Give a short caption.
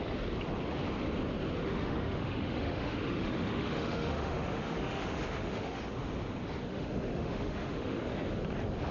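Loud, steady wind rumble on a point-of-view camera's microphone, mixed with the wash of small ocean waves around a stand-up paddleboard.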